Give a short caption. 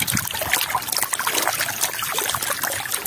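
Water trickling and splashing as a fishing net's line and float are pulled up by hand from the water.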